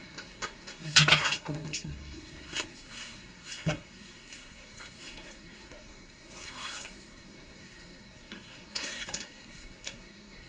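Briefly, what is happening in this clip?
Water pouring and splashing while metal pots and dishes clink and knock, as when washing up or rinsing in a kitchen.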